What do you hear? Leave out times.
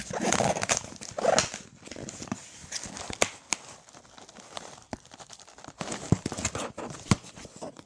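Hands opening a cardboard shipping box and handling the packaging.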